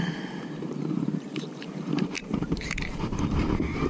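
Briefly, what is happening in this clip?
Handling noise on a plastic kayak: knocks, clicks and rustling, with water splashing as a snagged clump of water weed is dragged up beside the hull and pulled off the line by hand.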